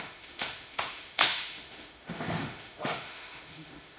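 Slaps and thuds of an aikido exchange on the mats: four quick sharp impacts about half a second apart, the loudest about one and a half seconds in, then a duller thud a second later.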